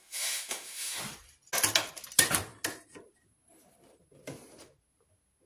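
Steel tape measure and wooden bow stave being handled on a workbench: a few rustling scrapes and sharp clacks over the first three seconds, then fainter rattles.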